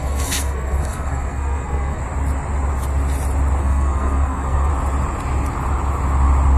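Steady low rumble of outdoor background noise, with a faint click about half a second in.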